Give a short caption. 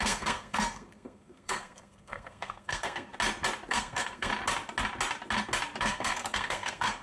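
Peeled cassava root in a hand guard being pushed back and forth across the blade of a stainless-steel mandoline slicer, cutting chips.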